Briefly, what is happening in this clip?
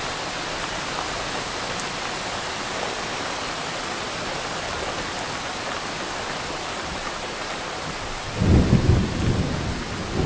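Thunderstorm recording: steady rain.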